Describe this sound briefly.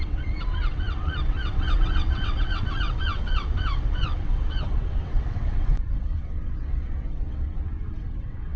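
A flock of birds calling, many short honking calls in quick succession overlapping one another, over a steady low rumble.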